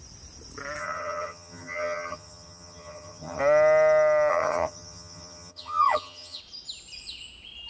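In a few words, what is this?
goat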